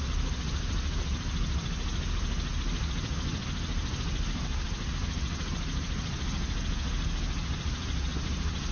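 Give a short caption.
Robinson piston helicopter running steadily: an unbroken engine and rotor drone with a deep rumble and a high hiss.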